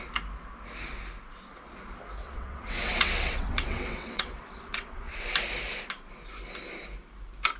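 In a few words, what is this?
breathing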